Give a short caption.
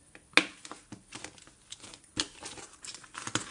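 Hands squeezing and stretching fluffy cloud slime.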